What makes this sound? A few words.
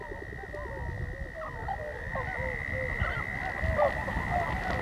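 frog chorus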